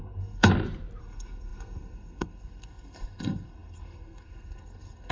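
A single sharp knock about half a second in, then a few faint, scattered clicks and taps.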